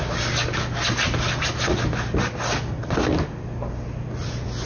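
White chalk held on its side, rubbed back and forth over black poster board in quick scratchy strokes, several a second, shading an area. A louder bump comes about three seconds in, and the strokes pause briefly after it.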